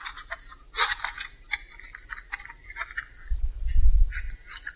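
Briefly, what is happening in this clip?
Fine-grit sandpaper being handled and folded: a scatter of small crackles and rustles.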